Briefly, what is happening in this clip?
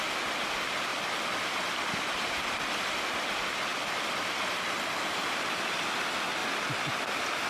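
Mountain waterfall, a thin fall of water down a rock cliff, giving a steady, even rush of falling water.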